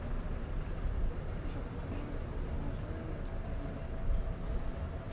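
City street traffic: a steady low rumble of passing motor vehicles.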